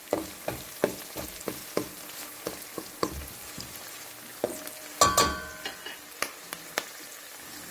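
Chopped garlic, onion and ginger sizzling in hot oil in a metal pot while a spatula stirs them, with irregular clicks and scrapes against the pot. The loudest is a ringing knock of the spatula on the pot a little after halfway through, and near the end only the sizzle is left.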